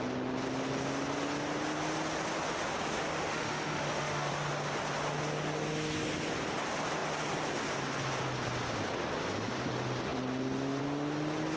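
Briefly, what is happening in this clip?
Motorcycle engine running while riding, under a heavy rush of wind on the microphone.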